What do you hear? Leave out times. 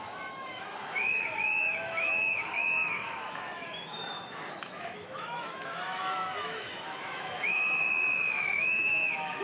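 Stadium crowd chatter, cut through by a referee's whistle.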